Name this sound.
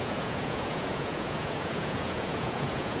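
artificial rain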